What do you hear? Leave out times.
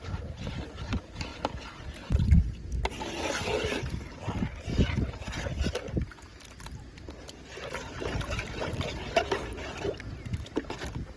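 A metal spoon stirring milk in an aluminium pot: the milk sloshing, with light clinks and scrapes of the spoon against the pot.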